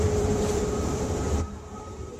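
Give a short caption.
Built-in electric blower motor of an inflatable basketball hoop game running with a steady hum while the vinyl unit fills with air.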